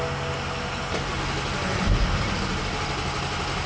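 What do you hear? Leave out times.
Steady low hum inside the cabin of a stalled 2013 BMW 335i with an N55 engine that will not restart.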